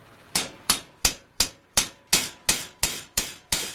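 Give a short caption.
Sharp hammer blows on metal, a hammer tapping a punch against the riveted handle of a Martindale No. 204 machete.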